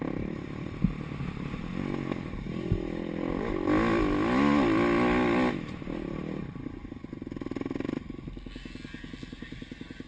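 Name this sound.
motorcycle engine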